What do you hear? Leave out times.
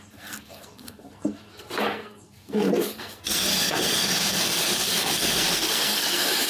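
A few sharp knocks as a log section is handled on a wooden workbench.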